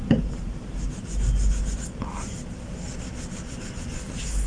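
A cotton wad rubbing white acrylic paint onto a small piece of craft foam on a cutting mat, giving a soft, scratchy rubbing. There is a short tap about a third of a second in and a low bump of hands on the table around one and a half seconds in.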